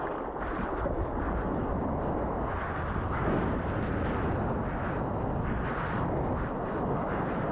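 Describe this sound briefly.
Steady rushing noise of wind on a GoPro's microphone and sea water lapping around the camera at the surface, with small splashes now and then.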